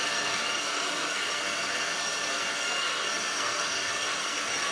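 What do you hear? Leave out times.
Milling machine spindle running steadily with a whine of several steady tones while a 2.5 mm carbide drill bores into hardened chuck jaws, throwing short, crisp chips.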